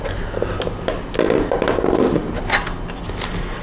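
Hand-handling noise on a work table: a quick cluster of small clicks and rustles about one and a half seconds in, lasting under a second, then a few scattered light ticks.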